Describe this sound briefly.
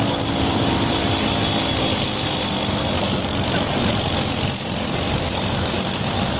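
Riding lawn mower engine running at racing speed, a steady drone with a broad rushing noise over it.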